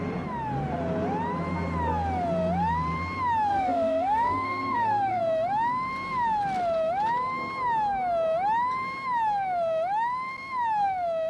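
Siren wailing, its pitch sweeping up and down steadily about once every 1.3 seconds. A low car-engine hum lies under it for the first three seconds or so.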